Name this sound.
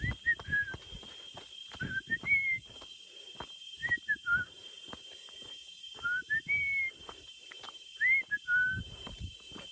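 whistling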